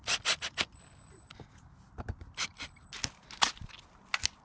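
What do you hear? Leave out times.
Irregular sharp clicks and light scrapes of hands handling a plastic PVC conduit fitting cover and a screwdriver.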